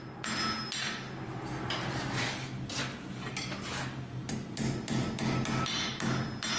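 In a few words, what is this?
hammer and anvil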